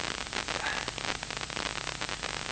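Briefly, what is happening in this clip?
Steady hiss with frequent faint crackles and a low buzz: the noisy audio of a weak 23 cm analogue amateur TV signal.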